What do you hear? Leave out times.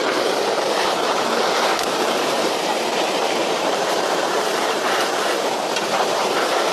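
Mushrooms and shrimp sizzling steadily on a hot flat-top griddle, with now and then a sharp clink of the metal spatula against the steel.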